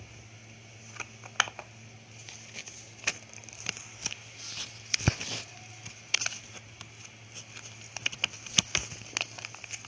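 Irregular light clicks and taps, the handling noise of a handheld phone and small objects on a tabletop, over a steady low hum.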